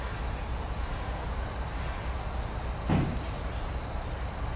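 Steady low mechanical rumble, with a single thump about three seconds in and a sharp click near the end.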